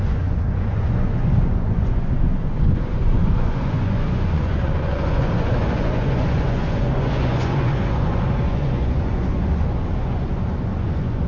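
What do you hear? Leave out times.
Road traffic: motor vehicles running along the road in a continuous wash of noise.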